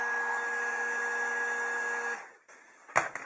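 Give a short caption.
Heat gun running steadily, a fan whine and rush of hot air, while it shrinks black heat-shrink tubing over a crimped copper-rod joint.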